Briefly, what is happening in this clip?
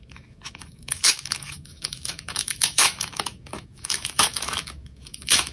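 Merch packaging being torn open and crinkled by hand.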